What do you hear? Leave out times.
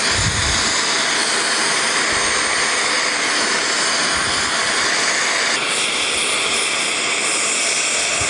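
Gas torch flame hissing steadily against a bearing shell, melting the old babbitt out of it. The hiss shifts in tone a few times.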